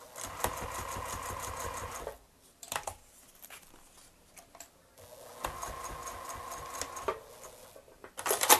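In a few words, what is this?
sewing machine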